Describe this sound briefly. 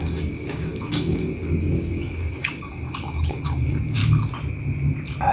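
A person chewing a mouthful of rice and dry noodles, eaten by hand, close to the microphone, with many short sharp mouth clicks and smacks scattered through. A faint steady high whine sits underneath.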